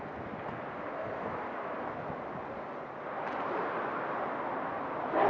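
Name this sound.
ambience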